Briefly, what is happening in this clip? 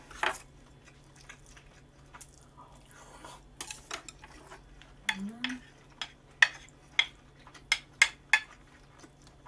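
Cutlery clinking and tapping against plates and dishes while eating: irregular sharp clicks, sometimes two or three in quick succession.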